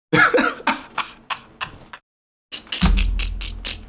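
A man laughing in short, breathy bursts. About two and a half seconds in, a deep low boom sets in and slowly fades under the laughter.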